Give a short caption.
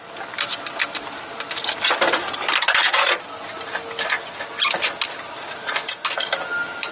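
Hand tools clicking and scraping on metal as bolts are worked loose inside a stripped car body, in irregular short spells with pauses between.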